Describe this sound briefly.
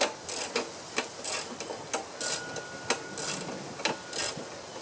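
Ratchet wrench clicking in short, irregular runs as a nut is tightened onto a lawn mower's handle linkage, with the odd clink of metal on metal.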